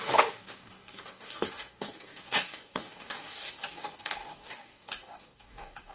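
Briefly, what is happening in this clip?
Steel chain of a manual chain hoist rattling and clinking as it is pulled hand over hand to raise a load.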